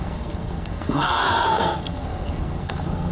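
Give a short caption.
Gear being handled on a boat deck.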